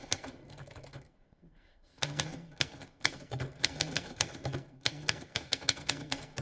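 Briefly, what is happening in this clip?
Triumph manual typewriter being typed on.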